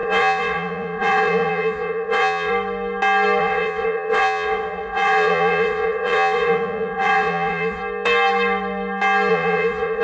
Rue Jean Jaurès, Haspres, France - Haspres - Département du Nord église St Hugues et St Achere - volée cloche Aîgüe.
Haspres - Département du Nord
église St Hugues et St Achere
volée cloche Aîgüe.
Hauts-de-France, France métropolitaine, France, 19 April 2021, ~11:00